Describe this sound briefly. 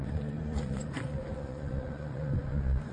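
Oxy-acetylene cutting torch on a track-cutting carriage.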